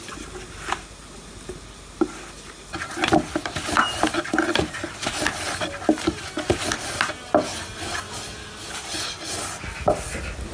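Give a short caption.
Irregular soft knocks and taps of a wooden rolling pin and hands on a wooden pastry board as thin dough sheets are rolled out and handled.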